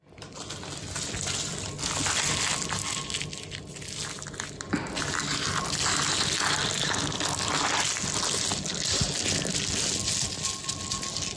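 Plastic bubble wrap rustling and crinkling under the hands as the chocolate-coated sheet is pressed around a cake, with many small crackles and clicks.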